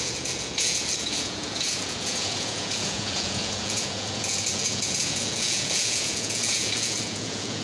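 Wire shopping cart rattling steadily as it is pushed over a ribbed entrance mat and hard floor.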